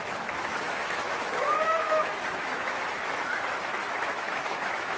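Theatre audience applauding steadily after a punchline, a dense even patter of many hands. One short high call rises above the clapping about two seconds in.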